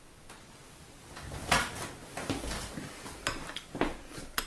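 A metal spoon clinking and scraping in a glass dessert bowl of mousse and whipped cream: a string of sharp clinks and knocks, the loudest a little under two seconds in.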